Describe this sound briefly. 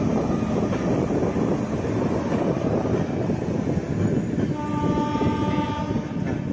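Express train passing close by: a continuous rumble and clatter of coach wheels on the rails.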